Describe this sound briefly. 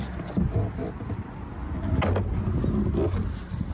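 Folding wheelchair ramp in a Volkswagen Caddy Maxi Life WAV being unlatched and lowered.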